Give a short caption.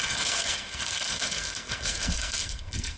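Clear plastic cover film on a diamond painting canvas crinkling as it is lifted and smoothed flat by hand, with a single sharp tap shortly before.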